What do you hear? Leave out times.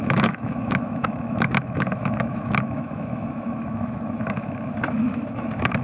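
Bicycle riding noise: a steady low rumble of tyres and wind on the moving bike, with frequent sharp clicks and rattles scattered throughout.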